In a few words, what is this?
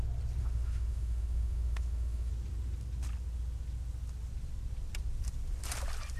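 bird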